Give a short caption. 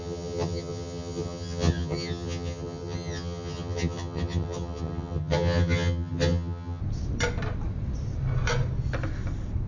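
Metal tongs scraping and clicking in a non-stick frying pan as spinach is stir-fried.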